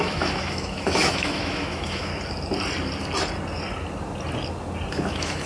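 Spatula stirring chicken with yogurt, onion and capsicum in a kadai: faint, soft scrapes and squishes over a low steady hum. Near the end a steady hiss begins.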